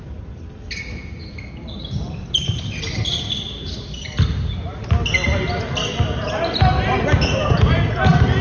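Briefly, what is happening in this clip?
Sounds of a basketball game in a large gymnasium: a basketball bouncing on the hardwood floor amid constant voices from players and spectators, all echoing in the hall.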